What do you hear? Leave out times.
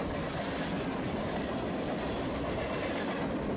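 Cars of a long mixed freight train rolling past close by: a steady, loud rumble of steel wheels on rail, with a running clickety-clack as the wheel sets cross rail joints.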